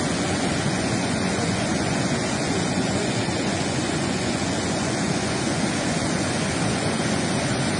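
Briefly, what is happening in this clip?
Mudflow of water and debris rushing down the slope and across the road, a steady rushing noise with no let-up.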